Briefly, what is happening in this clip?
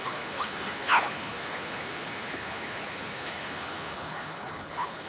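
Steady, faint outdoor hiss of distant surf and wind, with a few faint, short calls from far off.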